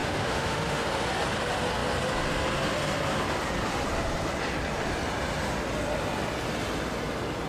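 Distant jet airliner engines at taxi power, the Ilyushin Il-96's four turbofans: a steady rumble with a faint, slightly wavering whine.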